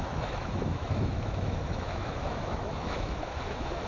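Wind buffeting the microphone, with water rushing along the hull of an outrigger sailing canoe under way. There is a faint single tap about three seconds in.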